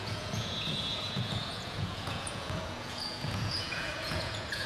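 Basketball dribbled on a gym court during a pickup game: repeated low bounces, with brief high sneaker squeaks and players' voices in a large echoing hall.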